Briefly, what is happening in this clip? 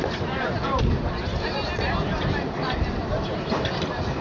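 Scattered distant voices of players and spectators chattering.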